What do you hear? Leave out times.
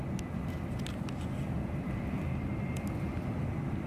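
Interior running noise of an N700 series Shinkansen travelling at speed: a steady low rumble of wheels and rushing air, with a faint thin high tone through much of it.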